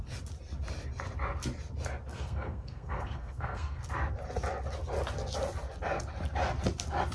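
A Newfoundland and a Cavalier King Charles spaniel puppy panting and scuffling while they tug at a toy, with many quick clicks that grow busier toward the end.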